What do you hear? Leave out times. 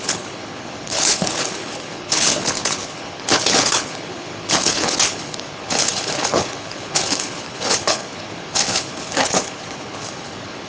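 Cat play on a cloth bedspread.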